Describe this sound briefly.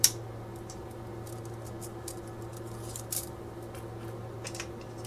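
Scattered light clicks and taps as small parts of a laser-engraver sawtooth bed are slotted by hand into its frame.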